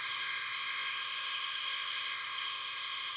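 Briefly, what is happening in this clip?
Hand-held rotary tool with a polishing pad running at high speed, a steady high-pitched whine.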